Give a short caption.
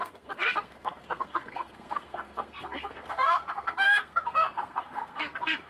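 Chickens clucking while a flock of chickens and ducks feeds, over a dense run of short ticks as bills pick grain off the ground.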